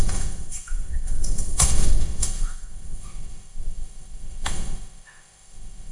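Typing on a computer keyboard: irregular runs of keystrokes that thin out to a few separate clicks over the last few seconds, over a steady low hum.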